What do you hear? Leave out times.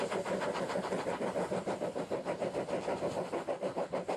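Small industrial tank steam locomotives hauling a train of wagons, working hard with a rapid, even beat of exhaust chuffs and the rattle of the train.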